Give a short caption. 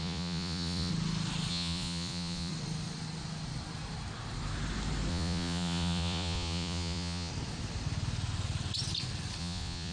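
Steady low hum of passing road traffic, swelling and fading.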